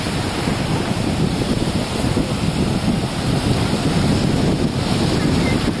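Ocean surf washing and breaking over shallow water, a steady rush, with wind buffeting the microphone.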